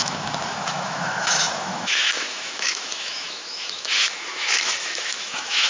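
Small wood fire burning in a Bushbox LF folding stove, crackling with irregular sharp snaps and pops as the tinder and twigs catch.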